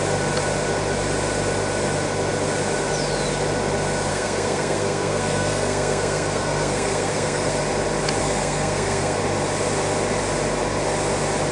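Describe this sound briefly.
Bag filling and stitching packing machine running steadily: an even mechanical drone with constant low tones that does not let up.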